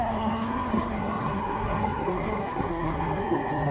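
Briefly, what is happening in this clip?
Interior running sound of a JR East E231-series motor car slowing down: the traction motor and VVVF inverter whine falls steadily in pitch as regenerative braking takes speed off, over the rumble of wheels on rail.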